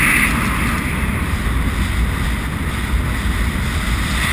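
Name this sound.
wind noise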